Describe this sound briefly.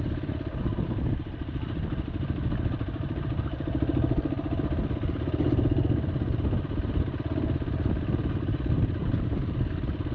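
Motorcycle engine running while the bike is ridden slowly, the revs rising and falling a little.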